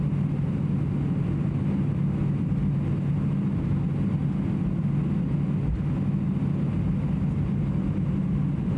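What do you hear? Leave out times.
Steady low hum and rush inside the passenger cabin of an Airbus A320-214, its CFM56 engines and air systems running at a constant setting.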